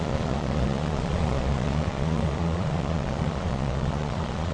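Wind buffeting the microphone over the steady wash of surf.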